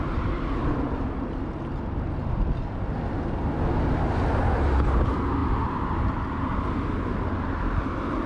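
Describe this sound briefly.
Steady rumble of road and traffic noise heard from a bicycle moving along a busy street, with wind rumbling on the microphone.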